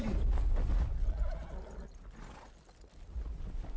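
A horse whinnying at the start, its pitch falling, over a heavy low rumble; the sound dies down from about a second in.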